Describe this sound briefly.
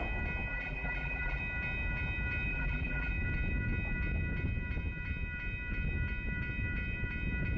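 Union Pacific intermodal freight train led by ES44AC and SD70M diesel locomotives approaching and passing, a steady low rumble of engines and rolling cars.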